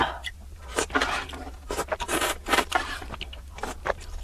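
Close-miked eating sounds from a bowl of ramen: wet slurps and mouth noises in short irregular bursts, with small sharp clicks between them.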